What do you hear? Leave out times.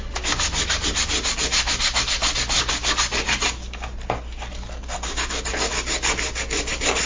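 Sandpaper rubbed quickly back and forth by hand over the painted body of a Hot Wheels toy truck trailer, scuffing off the shiny coating: a fast run of even scraping strokes.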